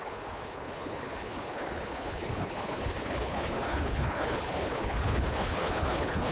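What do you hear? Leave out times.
Wind buffeting a clip-on microphone as a steady rushing noise.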